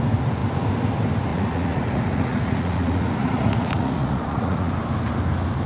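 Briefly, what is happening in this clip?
Steady city traffic, with cars driving past one after another.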